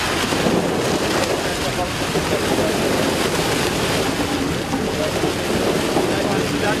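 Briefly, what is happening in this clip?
Seed potatoes pouring from a hanging bulk bag into a potato planter's hopper.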